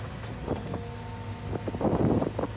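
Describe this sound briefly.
Caterpillar M315D wheeled excavator's diesel engine running steadily.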